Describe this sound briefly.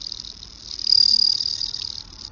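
Japanese bell crickets (suzumushi) singing: a high, bell-like ringing trill from males rubbing their raised wings.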